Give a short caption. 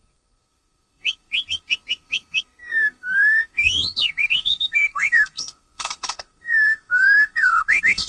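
Songbird singing: quick trains of clicks and chirps mixed with whistled notes that glide up and down, in phrases broken by short pauses.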